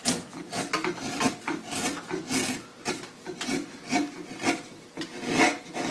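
Hand carving gouge pushed through a block of light gelutong wood in short slicing strokes, about two a second, each a brief scraping shave of the grain.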